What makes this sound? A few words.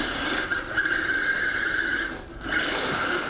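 RC car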